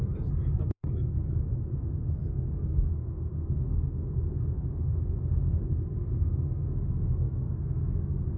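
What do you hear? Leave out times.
Steady low road and engine rumble of a car driving, heard from inside the cabin.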